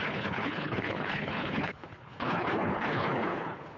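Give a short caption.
A herd of horses galloping, a dense rumble of hooves on dirt. Its loudness jumps abruptly up and down several times.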